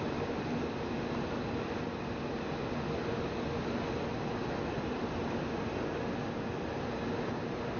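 Airbus A320's twin IAE V2500 turbofan engines at takeoff thrust during the takeoff roll: a steady jet rumble with a few faint steady tones in it.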